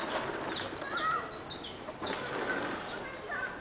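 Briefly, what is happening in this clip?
Saffron finch singing.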